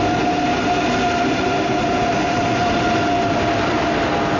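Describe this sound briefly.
ICE 3 (class 406) high-speed electric train pulling away from the platform: a steady rail rumble with the whine of its traction electrics.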